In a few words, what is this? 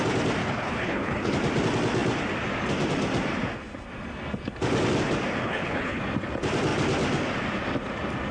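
machine gun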